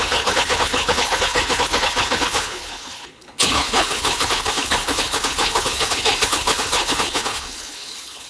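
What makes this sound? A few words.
engine starter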